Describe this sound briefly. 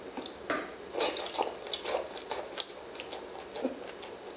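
Close-miked mukbang eating: a person chewing and biting food, with many irregular sharp crunches and clicks.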